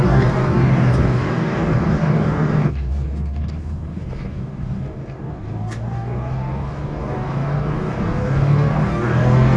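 Porsche 993 GT2's air-cooled twin-turbo flat-six heard from inside its stripped cabin, running steadily under load. The engine note drops away suddenly about three seconds in, then picks up again from about six seconds in, climbing steadily in pitch as the car accelerates.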